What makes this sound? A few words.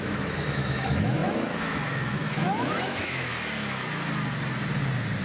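car engine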